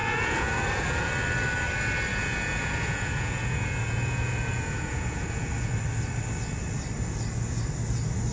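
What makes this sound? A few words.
RC car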